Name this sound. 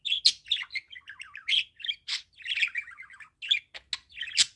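budgerigar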